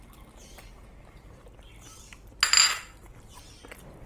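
A single sharp clink of tableware against a dish about two-thirds of the way in, ringing briefly with a high tone. Otherwise there are only faint small clicks.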